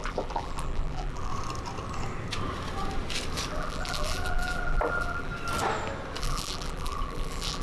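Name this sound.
rooster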